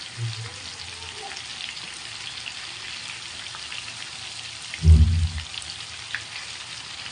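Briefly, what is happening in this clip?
Spice-coated fish pieces shallow-frying in hot oil in a pan: a steady, crackling sizzle full of tiny pops.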